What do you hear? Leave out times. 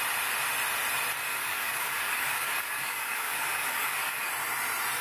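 Omniturn CNC lathe turning the outside diameter of a metal part, the tool peeling off stringy chips, under a steady hiss of the air and oil-mist lines blowing on the cut.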